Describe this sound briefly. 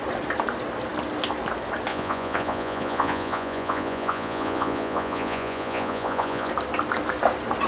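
Semiya kesari, vermicelli in thickening sugar syrup, simmering in an aluminium pot with a faint, steady patter of small bubbling pops. A metal spoon stirs it.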